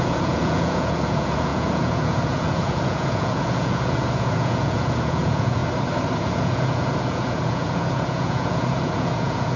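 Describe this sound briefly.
Small fishing-boat engine running steadily at a constant pitch, over the rush of rough, fast-flowing river water.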